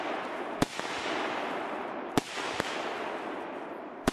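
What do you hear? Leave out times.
Plan-X CLE4076 firework cake, 24 shots of 36 mm, firing.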